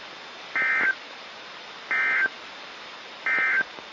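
NOAA Weather Radio SAME end-of-message code ("NNNN"), sent three times as three short data-tone bursts about 1.4 s apart, marking the end of the test tornado warning broadcast. A steady radio hiss runs underneath.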